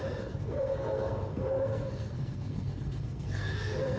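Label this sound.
crayon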